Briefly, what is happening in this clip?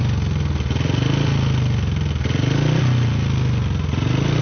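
Speedway bike's 500cc single-cylinder engine running on the stand.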